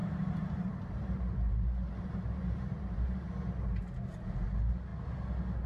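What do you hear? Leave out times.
Cat D8T bulldozer's diesel engine heard from inside the cab, a steady loud drone while the blade pushes soil.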